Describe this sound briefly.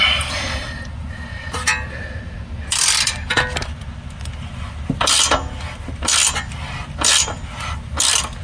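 A 3/8-inch-drive hand ratchet turning the nut of a homemade all-thread bushing press under load, its pawl clicking in a short burst on each return stroke.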